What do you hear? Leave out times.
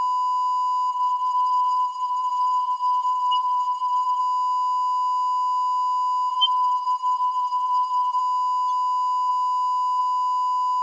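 Steady, unbroken broadcast line-up test tone, the reference tone that runs with colour bars at the head of a video tape.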